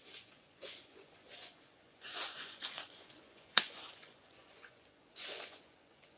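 Dry leaf litter crackling and rustling in short separate bursts, about every half second to a second, as monkeys move over it, with one sharp snap about three seconds in.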